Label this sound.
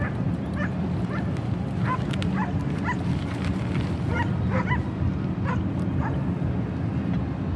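dog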